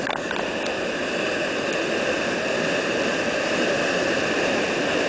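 Steady rush of whitewater and a cascading waterfall, with two brief sharp sounds under half a second in.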